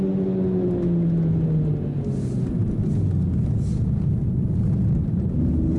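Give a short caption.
Renault Clio 197/R27's 2.0-litre four-cylinder engine with an Akrapovic exhaust, heard inside the cabin, pulling and easing through the revs on a downhill run.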